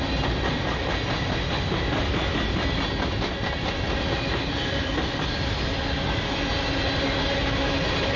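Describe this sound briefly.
BNSF covered hopper cars of a grain train rolling steadily past: continuous rumble of steel wheels on rail with clickety-clack over the joints, and a few steady ringing tones over the noise.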